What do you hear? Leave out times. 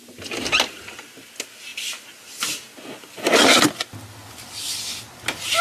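Refrigerator door and plastic food containers being handled.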